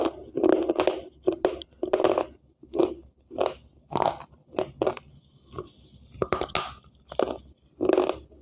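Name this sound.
chewing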